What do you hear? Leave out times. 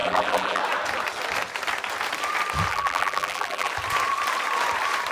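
Audience applauding with whistles.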